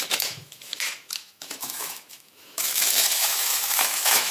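Packaging crinkled and rustled by hand while a small gift is unwrapped: scattered rustles at first, then a dense, continuous crinkling from about three seconds in.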